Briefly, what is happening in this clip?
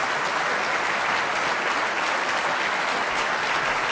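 Theatre audience applauding steadily after a string quartet performance, an even, unbroken wash of clapping.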